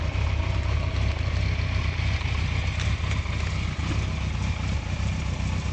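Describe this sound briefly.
Yamaha XJ600 air-cooled inline-four motorcycle engine idling steadily at about 1,100 rpm.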